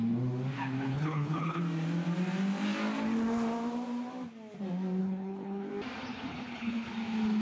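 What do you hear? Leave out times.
Honda Civic Type R rally car's four-cylinder engine at racing revs, its pitch climbing and falling as it changes gear and brakes.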